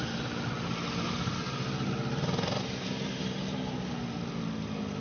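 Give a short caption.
Sport motorcycle engine being revved up and down over and over as it is ridden slowly through a tight cone course. The pitch climbs and drops repeatedly.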